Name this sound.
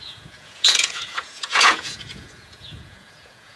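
scrap metal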